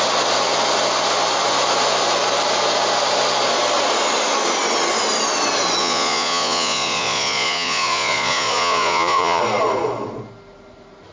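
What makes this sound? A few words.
table saw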